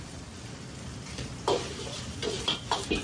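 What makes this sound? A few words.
wok ladle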